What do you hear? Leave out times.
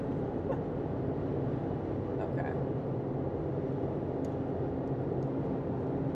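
Steady road and engine drone inside a car cabin at highway speed.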